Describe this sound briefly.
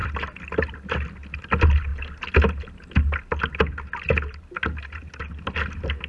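Water slapping and splashing irregularly against the hull of a plastic fishing kayak, heard close up, over a steady low rumble of wind on the microphone.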